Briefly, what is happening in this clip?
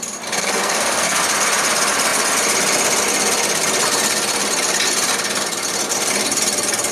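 ORIMAS BC-02 scallion cutting machine running and slicing stalks into rings.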